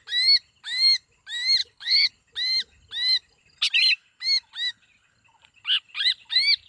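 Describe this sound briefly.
Sooty-headed bulbul held in the hand, screaming in distress.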